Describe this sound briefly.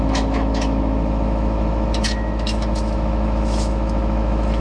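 Skid steer engine running steadily under work.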